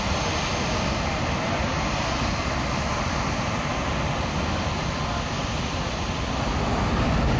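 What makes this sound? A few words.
jet engine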